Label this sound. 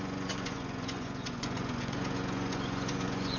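motor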